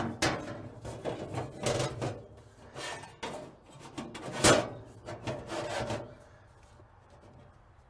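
Steel plate scraping and rubbing against the inside of a pellet smoker's sheet-metal barrel in short strokes as it is pushed into place, with one sharp metal clunk a little past the middle. It stops about six seconds in.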